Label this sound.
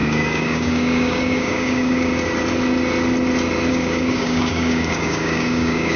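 tractor mower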